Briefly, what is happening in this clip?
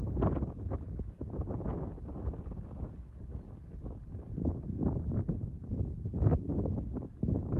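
Low, muffled rumble of wind and road noise from a moving car, rising and falling unevenly.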